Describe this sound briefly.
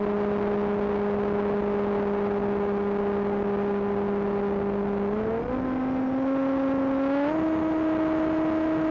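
Electric model plane's brushless motor and propeller running at a steady pitch.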